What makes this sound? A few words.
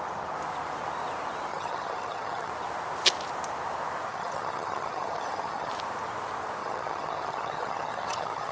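ambience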